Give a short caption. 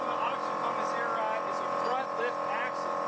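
Small electric air compressor of a trailer air-ride suspension running with a steady hum while the front lift axle is raised.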